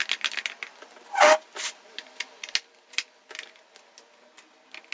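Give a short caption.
A hand screwdriver turning screws out of the plastic underside of a Lenovo keyboard: irregular clusters of small clicks and scrapes.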